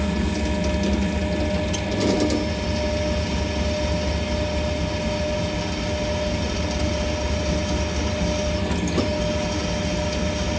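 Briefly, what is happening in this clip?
Bench pillar drill's electric motor running at a steady speed, a constant hum with several fixed tones.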